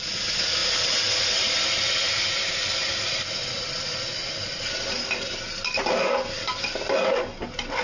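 Water tipped into a pan of hot oil and fried spice paste, a loud sizzle that starts suddenly and slowly dies down. From about six seconds in, a few scrapes of a spoon stirring in the pan.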